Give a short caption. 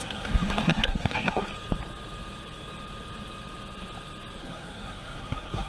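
Eurocopter EC120 Colibri's turbine engine and main rotor running steadily, heard from inside the cabin: a high steady whine over a low hum.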